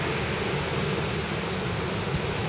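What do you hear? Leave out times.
Steady low drone of an inland motor tanker's diesel engine under way, mixed with the wash of water along its hull.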